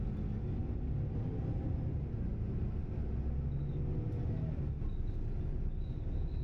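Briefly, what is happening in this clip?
Inside a SOR NB 18 CITY articulated city bus under way: the engine and drivetrain run over a steady road rumble, the engine pitch rising and falling several times as the bus pulls away and changes speed.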